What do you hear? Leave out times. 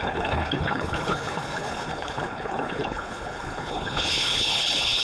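Scuba diving breathing heard underwater: a muffled, steady bubbling and rumble.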